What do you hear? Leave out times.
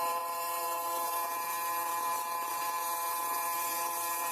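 AC TIG welding arc on aluminum from a Miller Dynasty inverter welder, buzzing steadily at a fixed pitch.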